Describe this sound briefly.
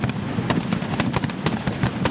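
Aerial fireworks display: shells bursting in rapid succession, a dense run of sharp cracks and pops over a continuous low rumble, with crackling stars.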